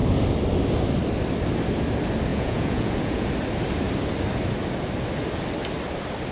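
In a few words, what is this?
ocean waves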